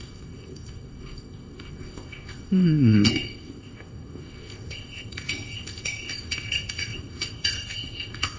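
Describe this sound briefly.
Fork and knife scraping and clinking on a ceramic plate while cutting and eating, in scattered clusters with short ringing tones from the plate.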